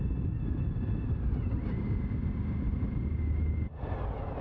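Suzuki V-Strom 1000's V-twin engine running at road speed, with wind rushing over the microphone. The sound briefly drops out about four seconds in and comes back with a slightly different tone.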